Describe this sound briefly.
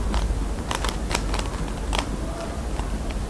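A 3x3 Rubik's cube's plastic layers being twisted by hand.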